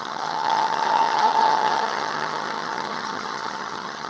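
Audience applauding, swelling about half a second in and slowly fading toward the end, with a faint steady tone over the first two seconds.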